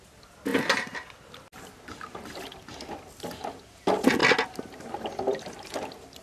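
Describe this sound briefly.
Water splashing and sloshing in about six short bursts, with quieter trickling between them.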